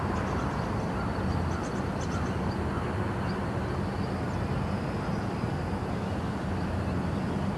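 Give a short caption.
A group of four diesel freight locomotives running light as they pull away: a steady low engine drone over a broad rumble, with no sudden events.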